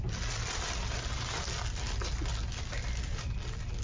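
Bags and packaging being rummaged through by hand, with continuous crinkling and rustling, over a low steady hum.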